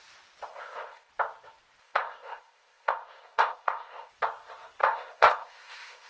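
Chalk on a blackboard: a string of short taps and strokes, roughly one every half second, as figures are written.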